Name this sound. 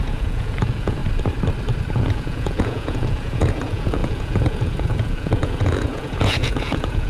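motorcycle engine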